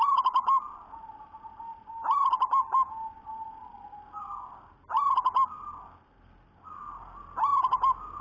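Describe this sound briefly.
Zebra dove (perkutut) cooing.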